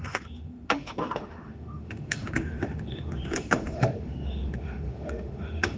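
Scattered, irregular light clicks and taps from handwork on a foil-faced panel and its metal seam, over a low background hum.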